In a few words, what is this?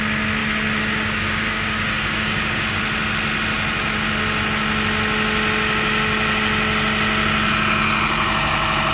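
engine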